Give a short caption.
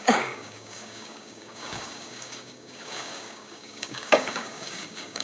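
Handling noise of a landing net: the mesh rustling and the metal hoop and clip clicking and knocking as they are worked by hand, with three sharper knocks.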